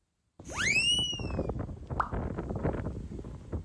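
Wind buffeting the microphone, a dense low rumble that starts about half a second in. It opens with a rising whistle-like tone that levels off and slides slightly down, and there is one sharp click about two seconds in.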